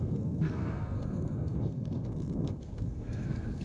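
Wind buffeting the microphone: a steady low rumble, with a brief hiss rising over it about half a second in and again near the end.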